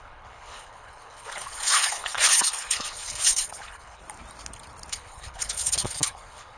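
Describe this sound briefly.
Long-handled beach sand scoop with a perforated basket plunged into the sandy bottom of shallow water and shaken, water and sand sloshing and draining through it in uneven bursts.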